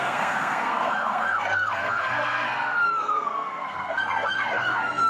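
Police car sirens: a long wail slowly falling in pitch, overlapped twice by fast rising-and-falling yelps, over road noise. The sound cuts off suddenly at the end.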